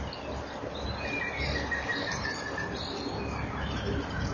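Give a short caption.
Small birds chirping.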